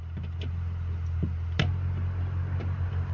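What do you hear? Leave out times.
Hammer tapping a metal punch to drive a drilled-out aluminium rivet out of a car door's inner panel. There are a couple of single taps.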